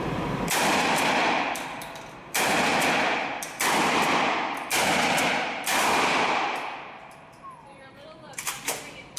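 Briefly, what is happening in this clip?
Five 12-gauge shotgun blasts from a Kel-Tec KSG pump-action shotgun.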